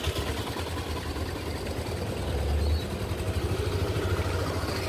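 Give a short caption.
Road traffic backed up in a jam, with the engines of trucks and other heavy vehicles running in a steady low rumble.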